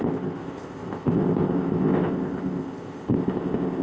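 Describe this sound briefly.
Firecrackers going off: an irregular series of sharp bangs.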